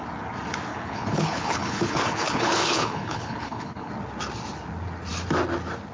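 Light handling noises from a small stretched canvas being moved and held on a tabletop while painting: a few light knocks, the sharpest about one and a half seconds in, and a brief scraping rustle about three seconds in.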